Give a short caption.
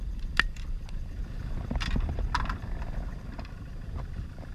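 Knocks and taps of the camera being handled and moved around in a small fiberglass boat, over a steady low wind rumble on the microphone.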